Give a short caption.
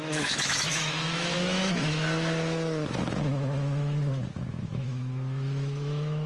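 Classic Mini rally car's four-cylinder A-series engine revving hard as it drives past at speed, its note climbing and dropping again and again with gear changes and lifts for the corners.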